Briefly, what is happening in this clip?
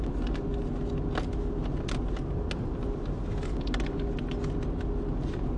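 Steady running drone of a car on the move, heard from inside the cabin, a low hum that holds one pitch throughout. Scattered small clicks and rustles sound over it at irregular moments.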